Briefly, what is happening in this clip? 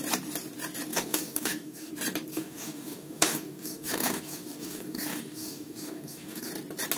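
MCusta folding pocket knife carving a wooden stick: a run of short, irregular scraping strokes as the blade takes shavings off the wood.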